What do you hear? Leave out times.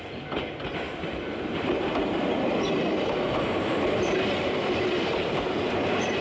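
Ex-Keihan 3000 series electric train approaching and passing close by, its wheels clattering over rail joints and its running gear rumbling.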